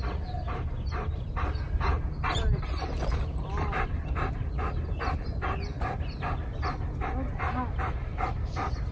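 A dog panting rapidly and steadily, about three breaths a second, as it is settled after protection-training arousal. There is a single low thump about three seconds in.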